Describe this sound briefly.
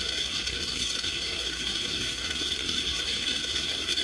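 Fujitsu MBA3300RC 15,000 rpm SAS hard drive running a random seek test: a dense, rapid, continuous chatter of head-actuator seeks over the steady high whine of the spindle.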